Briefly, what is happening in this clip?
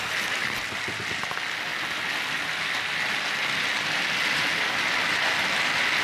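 Several battery-powered TrackMaster toy trains running together on plastic track: a steady whir of their small motors and gears that grows gradually louder.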